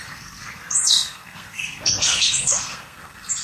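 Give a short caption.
Newborn pig-tailed macaque crying.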